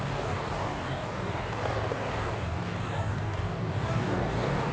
Allée de Barcelone, Toulouse, France - water Sound Lock Boat
water Sound, Lock, trafic Sound road